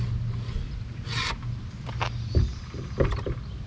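Scattered light knocks and a brief rustle from a spinning rod and kayak gear being handled, over a low steady rumble.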